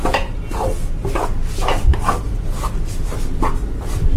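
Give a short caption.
A spatula scraping and stirring gram flour roasting in ghee in a pan, in irregular repeated strokes: besan being roasted for laddoos.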